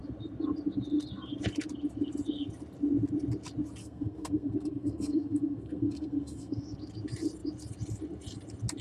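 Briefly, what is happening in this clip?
Birds chirping and calling over a steady low hum, with scattered clicks.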